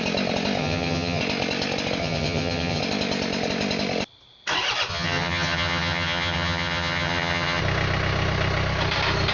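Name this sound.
chainsaw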